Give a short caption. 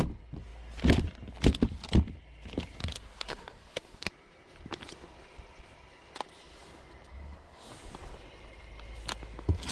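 Objects being handled.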